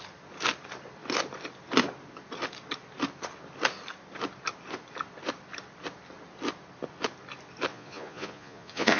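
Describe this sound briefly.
A person chewing a mouthful of spicy seafood papaya salad close to the microphone: many small, irregular wet crunches.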